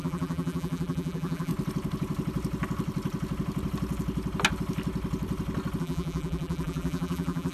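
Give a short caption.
Small fishing boat's engine running steadily under way.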